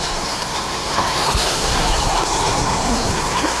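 Marinara sauce sizzling and bubbling in a hot pan on the stove: a steady hiss with a couple of soft pops.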